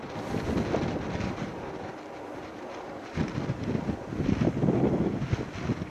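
Wind buffeting the microphone on a moving bicycle, a steady rushing noise that turns louder and gustier about halfway through.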